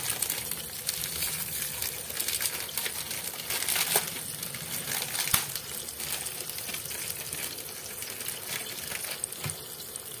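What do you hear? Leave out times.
A pot of pork and Maggi noodle broth bubbling and sizzling, with a dense crackle.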